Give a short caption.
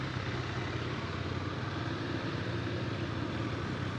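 Motorcycle engine heard from the rider's seat, running at low speed in town.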